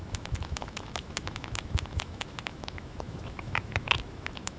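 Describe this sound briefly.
Gray squirrel gnawing and chewing a hard treat close up.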